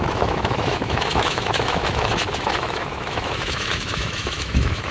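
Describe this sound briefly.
Road and wind noise inside a moving car: a steady rumble and hiss with scattered small knocks.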